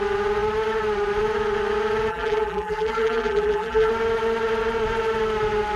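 Motor and propeller of a small radio-controlled aircraft, heard from its onboard camera: a steady, high-pitched drone whose pitch wavers slightly up and down.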